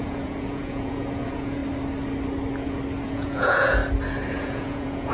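Two heavy, breathy exhalations from a man tired from push-ups, about three and a half seconds in and again near the end, the first with a soft low thump. A steady hum runs underneath.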